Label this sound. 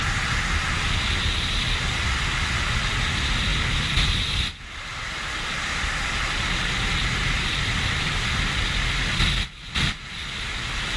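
helicopter, wind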